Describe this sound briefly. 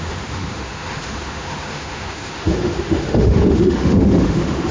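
Steady rain falling, with two long rolls of thunder.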